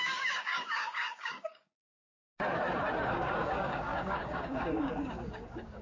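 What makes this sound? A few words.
laughter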